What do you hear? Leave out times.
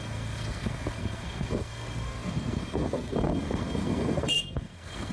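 KTM 250 Adventure's single-cylinder engine running steadily under way in street traffic.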